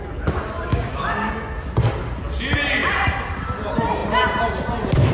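A football struck twice with sharp thuds, once about two seconds in and again, loudest, near the end, amid shouting voices.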